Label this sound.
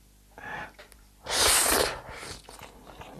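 noodle slurping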